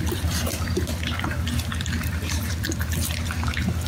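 Basset hound puppies eating soaked puppy-food mush: faint chewing and small scattered clicks, over a steady low hum.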